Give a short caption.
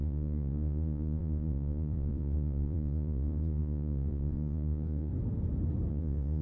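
Steady loud low rumble inside the cabin of an Airbus A321neo: engine and airflow noise heard through the fuselage, with no marked rise or fall.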